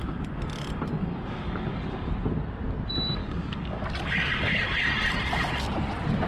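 Steady wind and water noise around a fishing kayak while a hooked fish is fought on a bent rod. There is a brief rasping burst from the reel being worked about four seconds in, and one short high beep about two and a half seconds in.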